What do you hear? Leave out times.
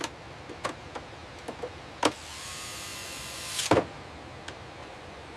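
A steady mechanical hum with scattered sharp clicks and knocks and two sliding whooshes, like latches and panels being worked.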